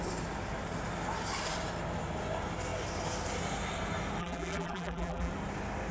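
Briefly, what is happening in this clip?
Long-reach demolition excavator's diesel engine running with a steady low hum while its hydraulic crusher breaks up the concrete building.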